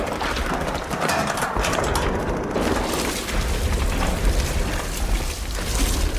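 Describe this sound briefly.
Petrol splashing out of jerrycans onto a body and the muddy ground, over a dense din.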